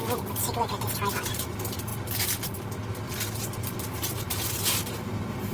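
Plastic packaging bag rustling and crinkling in short spells as a small tripod is handled and unwrapped, with light handling noise against foam packing.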